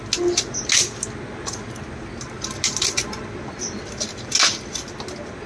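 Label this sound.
metal cutter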